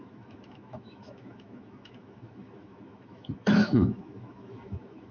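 A person clears their throat in two quick bursts close together about three and a half seconds in. Otherwise quiet room tone with a few faint clicks.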